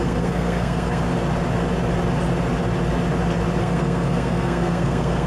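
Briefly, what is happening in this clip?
Steady low electrical or fan-like room hum with a few constant tones, and a couple of faint clicks from a small object being handled.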